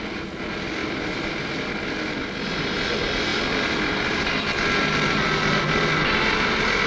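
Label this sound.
tape punch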